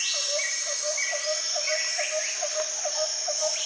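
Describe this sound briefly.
Rainforest ambience: many birds calling over a steady chirring of insects.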